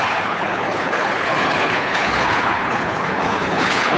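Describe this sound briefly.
Steady ice hockey rink noise: skates scraping and carving the ice.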